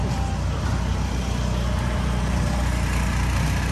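Steady low outdoor rumble with faint voices of people nearby.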